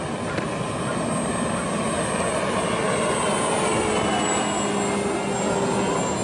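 E-flite Carbon-Z T-28 electric scale RC plane flying past, its brushless motor and propeller whining. The sound swells to its loudest about four seconds in, then drops slightly in pitch and fades as the plane goes by.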